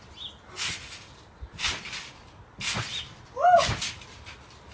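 Trampoline bounces, about one a second, each a brief swishing thump of the mat. The loudest comes about four seconds in, as the jumper lands a flip crouched on the mat, with a short rising-and-falling call just before it.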